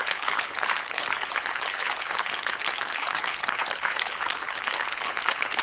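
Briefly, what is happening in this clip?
Concert-hall applause.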